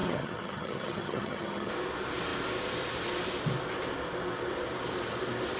Rodelbergweg, Baumschulenweg, Berlin, Deutschland - Küche